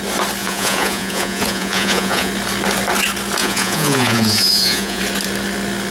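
A cardboard box being opened by hand: flaps lifted and folded back with crackles, taps and rustles of cardboard, and a plastic touchscreen alarm keypad slid out of its packaging. A short falling squeak about four seconds in.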